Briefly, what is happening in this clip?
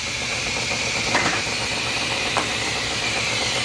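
Table saw cutting a small wooden board.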